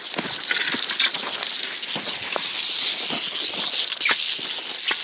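Northern Pacific rattlesnake rattling its tail in a continuous high buzz, the defensive warning of a snake being approached. Footsteps crunch on dirt over it.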